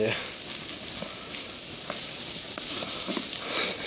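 Plastic garden chair coated in silicone burning: a steady sizzling hiss with scattered sharp crackles and pops.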